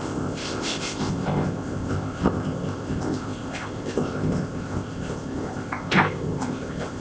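Knife cutting an apple on a wooden cutting board, with short knocks as the pieces are dropped into a terracotta bowl, the loudest about six seconds in, over a steady low room hum.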